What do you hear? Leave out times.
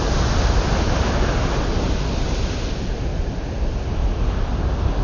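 Surf washing on a sandy beach, with wind buffeting the microphone as a steady low rumble.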